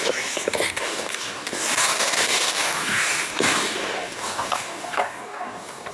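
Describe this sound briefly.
Ice skates scraping across rink ice.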